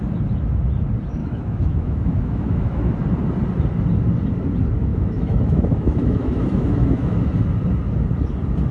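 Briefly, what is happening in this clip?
NJ Transit multilevel passenger cars rolling along a station platform: a steady, dense low rumble of steel wheels on rail.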